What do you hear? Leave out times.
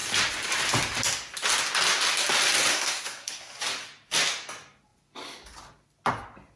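Wrapping being torn off rolls of backgammon checkers: light taps and clicks of handling.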